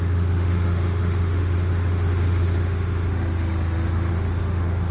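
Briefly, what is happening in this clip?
A homemade paramotor's single-cylinder four-stroke engine, fitted with a chambered aluminum muffler, running loud and steady at high power, heard close up from on board.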